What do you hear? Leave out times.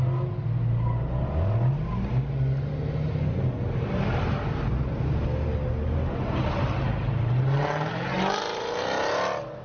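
Car engines running loud and revving, with several rising revs as cars pull away or pass.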